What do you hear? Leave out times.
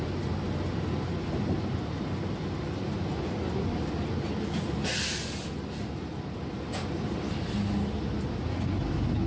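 City transit bus heard from inside the cabin.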